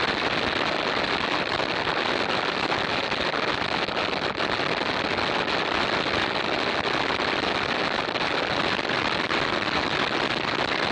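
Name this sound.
wind noise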